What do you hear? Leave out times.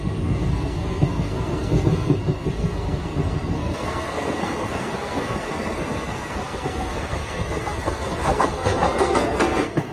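Diesel multiple-unit passenger train running along the track, heard from the moving train: a steady rumble of wheels and engine.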